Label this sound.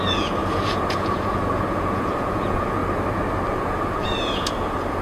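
bird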